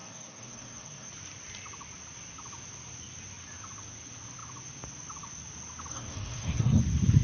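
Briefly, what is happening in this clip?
A steady, high-pitched insect chorus drones continuously.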